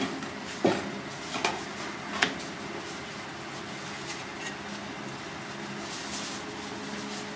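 Large kitchen knife chopping through catfish onto a cutting board: four sharp knocks in the first two and a half seconds, then only a steady background hum.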